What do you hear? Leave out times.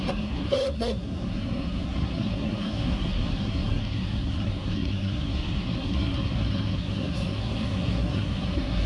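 Steady road and engine noise from inside a moving car.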